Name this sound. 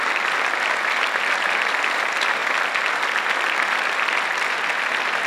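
applause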